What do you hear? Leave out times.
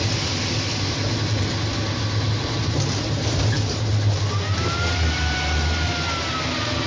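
Heavy diesel engine of a mining dump truck running steadily under way, heard from the truck's open deck beside the cab.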